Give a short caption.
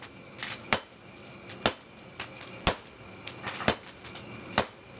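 Hand hammer striking an iron blade held in tongs on a small post anvil.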